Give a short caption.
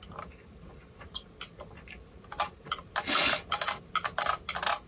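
Chopsticks tapping and scraping against a plastic food container.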